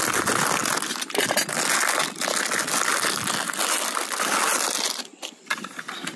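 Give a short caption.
Packaging being handled and torn open: irregular crinkling, rustling and tearing with brief pauses, as a die-cast toy tractor model is unboxed.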